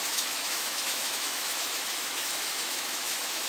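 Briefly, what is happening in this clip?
Heavy tropical rain pouring steadily, an even hiss of rainfall dotted with the sharp taps of individual drops striking nearby surfaces.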